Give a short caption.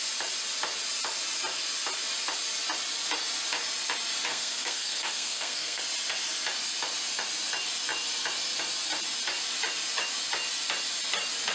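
Gas torch flame hissing steadily on a glowing steel pipe end, with a run of light, regular hammer taps on the hot rim as it is flared outward.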